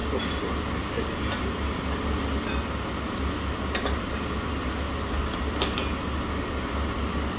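Steady low hum of dining-room ambience, with a few light clinks of a ceramic spoon and bowls against the stoneware hotpot as food is ladled out.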